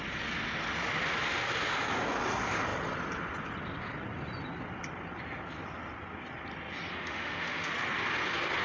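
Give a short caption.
Vehicles passing one after another.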